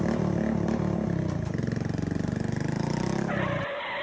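Motorbike engine running close by with a rapid, even beat, cutting off suddenly near the end.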